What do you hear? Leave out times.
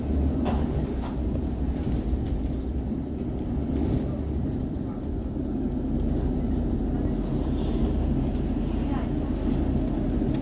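Cabin noise of a moving London double-decker bus: steady engine and road rumble.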